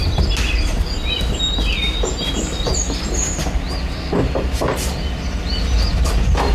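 Birds chirping in many short, quick calls over a steady low rumble, with scattered knocks and thumps that come more often near the end.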